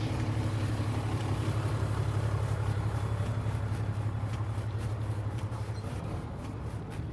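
A large vehicle's engine idling, a steady low drone that grows gradually fainter as the camera moves away from it.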